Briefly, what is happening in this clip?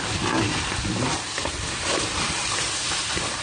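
Water buffalo hauling a wooden sled through deep mud: hooves squelching and the pole runners sliding and scraping in the wet mud, in soft, irregular strokes.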